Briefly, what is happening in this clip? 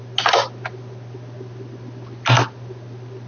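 Computer keyboard keys being typed in short bursts.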